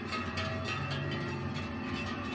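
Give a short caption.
Many large cowbells worn by a passing herd of Holstein cows clanging and ringing together, without pause, as the cows walk.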